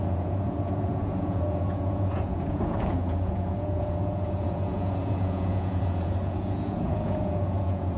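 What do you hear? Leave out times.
Cat 385C L excavator's C18 diesel engine running steadily under digging load, heard from inside the cab. Short whining tones come and go as the boom and bucket move, with a few sharp knocks.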